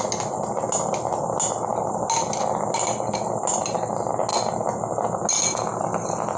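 A metal spoon clinking and scraping against a glass bowl and the rim of an aluminium pressure cooker as thick yogurt is scooped out into the pot. The clinks are sharp and irregular, the loudest about five and a half seconds in, over a steady sizzle from the frying mutton.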